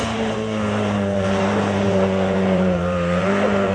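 Lifted off-road Mazda Miata's four-cylinder engine held at high, steady revs under load as the car climbs a steep sandy slope.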